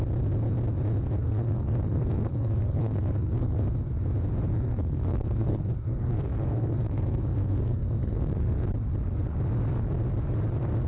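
Wind buffeting an outdoor camera microphone: a loud, steady low rumble with no distinct calls or events.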